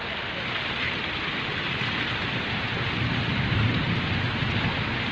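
Heavy rain falling steadily on wet ground, a dense even hiss.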